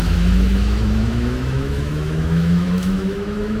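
A small hatchback car driving past close by, its engine note climbing steadily as it accelerates away, over a low road rumble.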